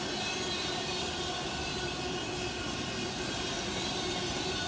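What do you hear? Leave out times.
Intermodal freight cars passing at speed: the rumble and clatter of steel wheels on the rails.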